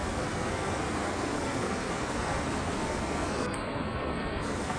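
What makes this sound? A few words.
waterfall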